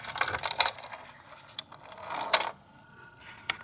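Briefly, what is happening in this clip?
Plastic toy playset being handled: bursts of hard clicking and clattering as small die-cast Micro Machines cars are set down and pushed about and plastic parts are knocked and moved, with short pauses between bursts.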